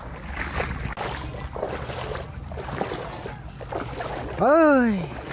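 Footsteps wading and sloshing through shallow floodwater and waterweed, with wind rumbling on the microphone. About four and a half seconds in, a man shouts a loud "hey!".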